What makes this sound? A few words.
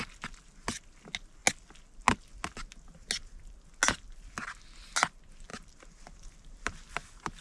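chopsticks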